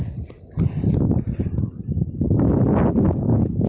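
Small plastic penny-style skateboard rolling on a concrete sidewalk: a loud, rough rumble from its wheels with irregular knocks, swelling about a second in as the rider pushes off.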